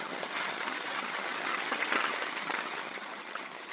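Steady rain pattering on the fabric of a dome shelter tent, heard from inside, with a few faint ticks of drops.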